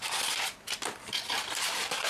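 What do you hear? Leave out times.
Plastic bag packaging and paper leaflets being handled and pulled out: irregular crinkling and rustling with small clicks.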